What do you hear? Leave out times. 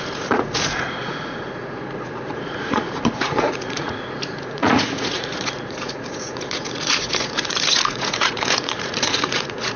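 Plastic shrink wrap crinkling and tearing as it is stripped off a sealed trading-card box.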